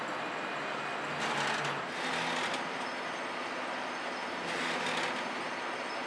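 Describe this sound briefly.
Industrial machinery running: a steady background noise.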